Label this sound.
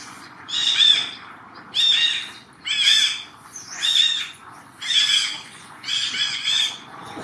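bird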